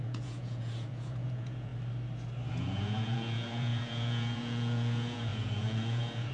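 Steady low electrical mains hum in the recording. About two and a half seconds in, a person's voice joins it with a held, closed-mouth 'mmm' hum on one note that rises at the start. It lasts about three and a half seconds, with a brief dip near the end.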